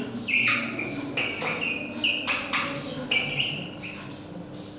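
Dry-erase marker squeaking on a whiteboard while letters are written: a quick series of short squeaks, one per pen stroke, some sliding up or down in pitch.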